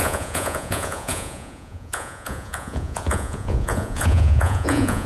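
Table tennis ball ticking sharply off rackets and the table in an irregular series of clicks as a rally is played, with one heavier impact and a low thump about four seconds in.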